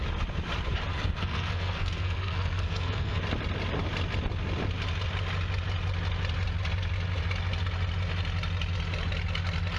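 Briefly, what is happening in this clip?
Engine of a re-powered John Deere tractor running steadily at low speed as the tractor is driven.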